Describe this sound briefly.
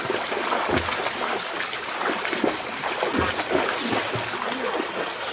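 Water splashing in a swimming pool.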